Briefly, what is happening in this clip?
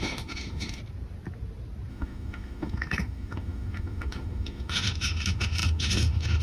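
A cat crunching dry kibble, in irregular bursts of small crunches with short pauses between them.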